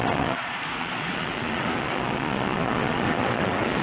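Steady rushing outdoor background noise, dipping briefly about half a second in.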